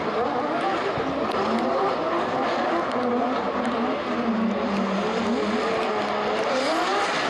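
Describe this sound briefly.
Two drift cars running in tandem, their engines revving hard with the pitch rising and falling again and again as the throttle is worked, over a steady hiss of spinning, sliding tyres.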